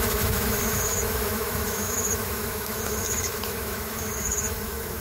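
A cluster of dwarf honeybees buzzing around their small exposed comb, a steady hum. A high chirping trill repeats about every second and a quarter, with a few light clicks around three seconds in.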